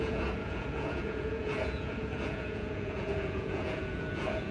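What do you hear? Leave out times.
A ScotRail Class 334 electric multiple unit running, heard from inside the passenger saloon. A steady rumble of wheels on rail carries a steady hum from its Alstom Onix traction equipment, with a few clicks over the rail joints.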